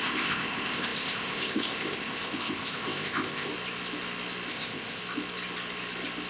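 Aquarium water trickling and splashing with a steady pump hum, with faint irregular clicks scattered through it: an MBU puffer crunching snail shells.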